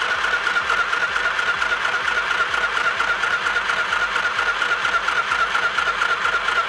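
Mini portable sewing machine (SM-202A) running at steady speed, its small electric motor driving the needle through cloth: a steady whine with a fast, even rattle of needle strokes.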